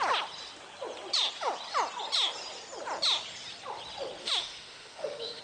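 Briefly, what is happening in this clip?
Hatching crocodiles calling.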